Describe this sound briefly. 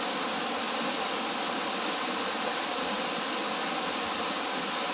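Waterfall cascading down a rock face: a steady, unbroken rush of falling water.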